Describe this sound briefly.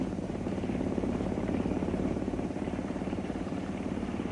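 An engine running steadily with a fast, even pulsing.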